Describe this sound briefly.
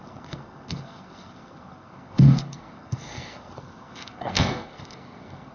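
Trading cards in clear plastic holders being handled and stacked on a table mat.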